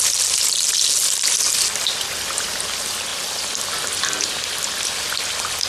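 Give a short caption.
Taro puffs deep-frying in a wok of hot oil: a faint, steady crackle and sizzle of bubbling oil.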